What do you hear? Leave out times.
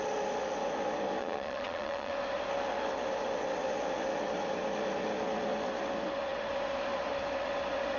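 Wood lathe running at steady speed, a constant motor hum with one steady tone, while a skew chisel cuts the spinning wood.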